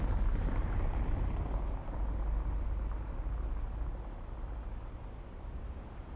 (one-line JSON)
{"title": "Berlin: Vermessungspunkt Friedel- / Pflügerstraße - Klangvermessung Kreuzkölln ::: 18.07.2012 ::: 22:52", "date": "2012-07-18 22:52:00", "latitude": "52.49", "longitude": "13.43", "altitude": "40", "timezone": "Europe/Berlin"}